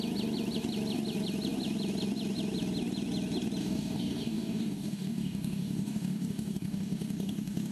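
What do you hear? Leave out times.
MH-1 light helicopter running on the ground with its main rotor turning: a steady engine and rotor drone.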